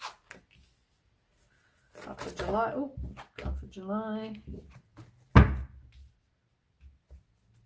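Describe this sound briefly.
A woman's voice speaking briefly between the light handling sounds of tarot cards being dealt onto a cloth-covered table.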